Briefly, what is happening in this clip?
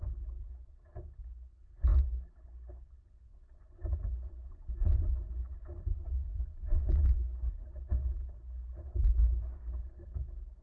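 Wooden wa'apa outrigger sailing canoe under way.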